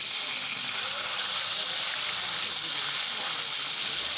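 Whole sea fish frying in hot oil in a metal pan: a steady, hissing sizzle.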